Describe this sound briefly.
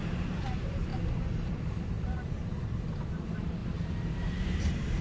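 Road and engine noise heard from inside a moving car: a steady low rumble.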